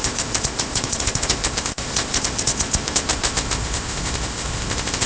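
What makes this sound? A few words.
bat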